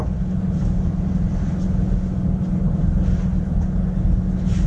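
Steady low drone of a running workshop machine, with a short falling tone right at the start and faint rustle of parts being handled near the end.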